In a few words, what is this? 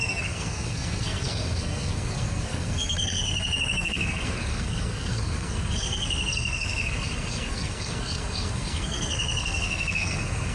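bird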